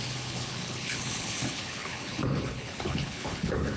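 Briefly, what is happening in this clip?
Leftover stew sizzling in a hot wok back on the stove, a steady hiss.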